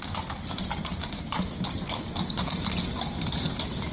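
Horse hooves clip-clopping, a quick run of sharp hoof clicks over a low, steady street rumble.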